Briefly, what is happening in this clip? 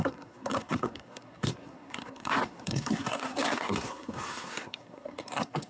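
A cardboard shipping case being opened and handled.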